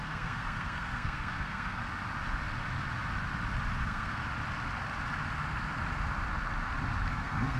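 Steady outdoor background noise: a low rumble with an even hiss above it, unchanging throughout.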